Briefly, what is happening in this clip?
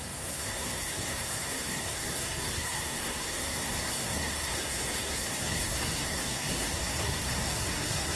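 Steady rushing noise of city road traffic.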